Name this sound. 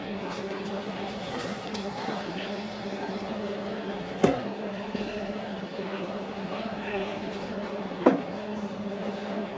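darts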